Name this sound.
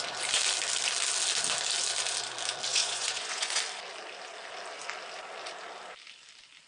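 water tap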